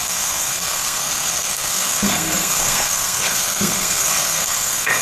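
Onion and ginger-garlic paste sizzling in hot oil as a wooden spatula stirs in powdered spices, with a few soft scrapes of the spatula against the pan from about halfway through.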